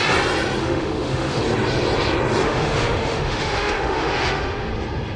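Turbine engine of a 1/5-scale Skymaster F-16 radio-controlled jet making a close, fast pass, a loud rushing whine whose tone sweeps down as it goes by, then running on more distantly as it climbs away, fading slightly near the end.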